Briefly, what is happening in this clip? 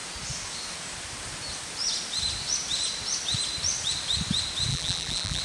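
Japanese paradise flycatcher singing: a few high notes.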